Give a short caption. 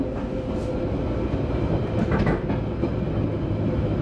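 Inside an ex-London Underground tube carriage running along the line: steady running drone with wheels clicking and rattling over the rail joints.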